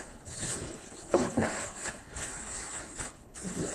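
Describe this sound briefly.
Glass jars wrapped in cellophane bags being set down in a cardboard box on a foam sheet. The plastic crinkles and rustles, with light knocks as the jars touch down and bump one another.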